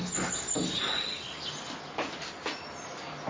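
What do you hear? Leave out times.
Birds chirping with short high calls in three spells, over scattered light clicks and knocks.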